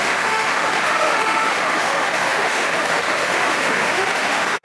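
Large football stadium crowd making a loud, steady din of cheering and clapping. The sound drops out abruptly for an instant near the end.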